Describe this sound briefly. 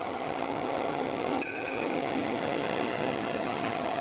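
Freight train hauled by an EF65 electric locomotive passing at speed.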